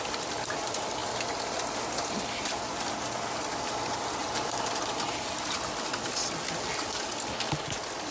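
Pool pump running steadily with a low motor hum, and rain falling on the equipment, with many small drop ticks. A couple of light knocks near the end as the PVC valve handles are worked.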